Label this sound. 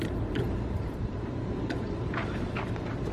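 hose fittings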